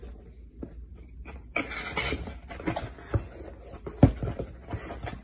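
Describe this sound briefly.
Handling noises: packaged fireworks and their cardboard box being moved about, with rustling and scattered knocks.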